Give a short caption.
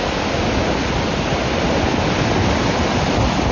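Ocean surf.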